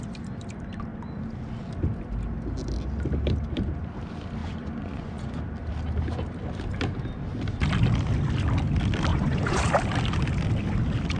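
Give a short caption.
Water splashing and plastic and metal fishing gear knocking against a sit-on fishing kayak as a hooked fish is played and scooped into a landing net.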